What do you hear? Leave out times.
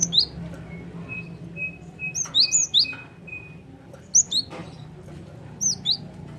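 Cinereous tit (gelatik batu) singing.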